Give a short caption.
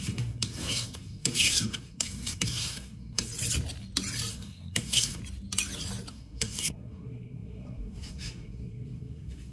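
Steel knife blade sharpened on a rough natural stone.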